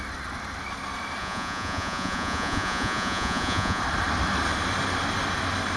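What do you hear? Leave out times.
Motorcycle engine running under way, mixed with rushing wind noise, as the bike picks up speed.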